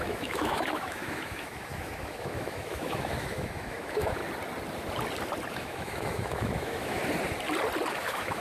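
Small sea waves lapping and sloshing around a person standing waist-deep in the water, with wind on the microphone. A few louder sloshes come about a second in, near four seconds and near eight seconds.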